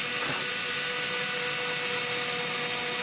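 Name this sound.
cordless drill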